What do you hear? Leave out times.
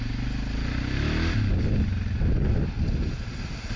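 Suzuki KingQuad ATV engine running steadily under way.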